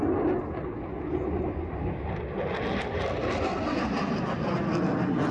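Jet fighter making a low pass, its engine noise loud and steady, turning harsher and hissier about two and a half seconds in as it comes overhead.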